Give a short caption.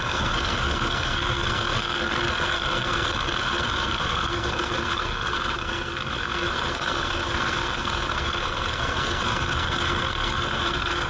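Honda Africa Twin's parallel-twin engine running under way while the motorcycle gathers speed.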